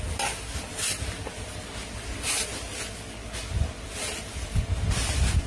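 Clothes hangers clicking against a metal clothes rail, a few sharp clicks with low handling thumps and fabric rustle as a dress is hung or taken down.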